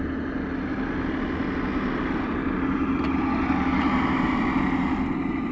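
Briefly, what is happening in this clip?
Self-built 1:8 scale RC John Deere 9560R tractor driving past close by.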